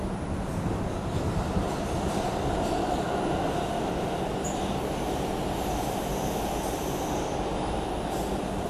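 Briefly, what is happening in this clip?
Inside a moving R142 subway car: steady rumble of the wheels on the rails with a constant low hum.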